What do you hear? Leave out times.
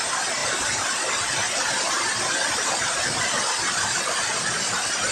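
Small waterfall pouring down a rock face into a river pool, swollen by the rain: a steady rush and splash of water.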